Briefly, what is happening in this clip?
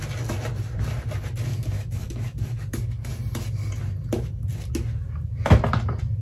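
Shaving brush rubbing lather onto a stubbled face and neck: a soft, scratchy brushing.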